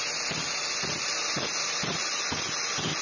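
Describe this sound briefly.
Grinder spinning an old tile cutting disc against bandsaw blade teeth to sharpen them: a loud, steady hiss with a rapid, uneven patter of contacts underneath.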